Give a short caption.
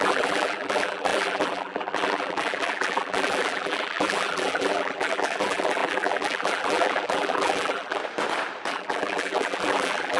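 Fireworks going off thick and fast: rockets and aerial bursts with a dense run of bangs and crackling.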